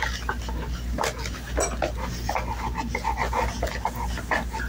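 Dog chewing and gnawing on a beef cheek roll: faint, irregular crunches and clicks of teeth on the tough dried hide.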